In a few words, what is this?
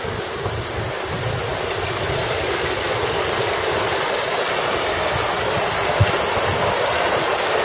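stream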